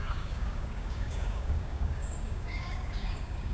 place revisited, on a sunny early autumn Sunday, kids playing, early afternoon ambience at Gropiushaus
(Sony PCM D50, DPA4060)
Berlin, Germany, 28 September 2014, ~14:00